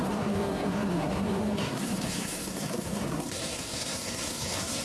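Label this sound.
frying oil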